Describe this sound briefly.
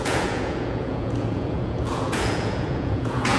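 A squash rally.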